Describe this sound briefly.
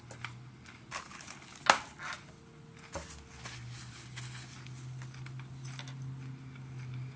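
Mouth chewing a crunchy chili-pepper snack.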